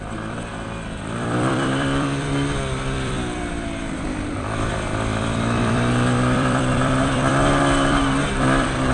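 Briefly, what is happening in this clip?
Enduro dirt bike engine revving as it rides a rough gravel track, the engine note rising and falling repeatedly with throttle and gear changes.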